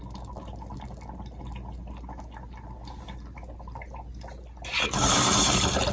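18-inch glass beaker bong bubbling steadily as smoke is drawn through its water. Near the end comes a much louder rushing hiss of air through the bong for about a second and a half.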